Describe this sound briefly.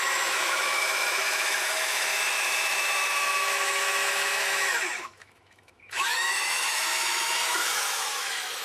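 Power tool cutting into a jarrah log.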